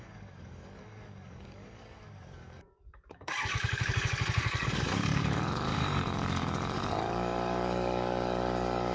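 A 49cc four-stroke bicycle engine runs fairly quietly with a wavering pitch. After a brief cut, a BT80 two-stroke bicycle engine comes in loud, with separate firing pulses at first. About two thirds of the way through its pitch rises and then holds at a steady high rev.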